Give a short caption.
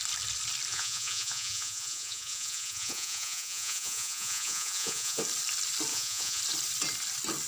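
Freshly added sliced onions sizzling in hot oil in a stainless steel kadai, frying on the stove.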